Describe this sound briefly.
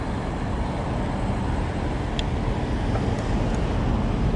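City street traffic heard from a moving e-bike: a steady rush of passing cars and road noise.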